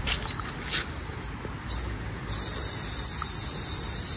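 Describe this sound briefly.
Aerosol spray paint can hissing as paint is sprayed onto a wall.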